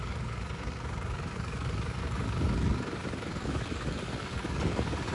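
Tractor's diesel engine running steadily, deep and rough.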